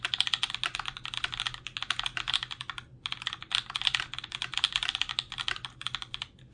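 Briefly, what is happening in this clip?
Custom mechanical keyboard (Canoe Gen2 aluminium-plate build with lubed, filmed SOHO switches and GMK keycaps) being typed on.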